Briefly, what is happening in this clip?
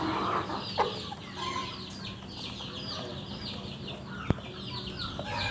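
Hens clucking softly and pecking grain from a wooden trough feeder, with a few sharp clicks of beaks striking the wood. A constant chorus of rapid high-pitched peeps and a steady low hum run underneath.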